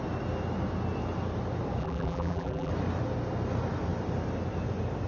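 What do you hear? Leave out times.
Steady low rumbling background noise.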